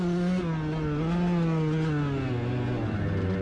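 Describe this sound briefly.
Kawasaki KX125's single-cylinder two-stroke engine at full throttle, its pitch climbing and falling over and over as the revs rise and drop.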